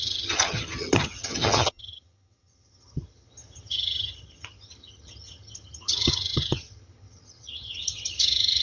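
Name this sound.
songbird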